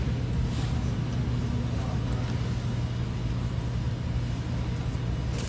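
Steady low hum over faint background noise, with a couple of faint brief sounds about half a second in and near the end.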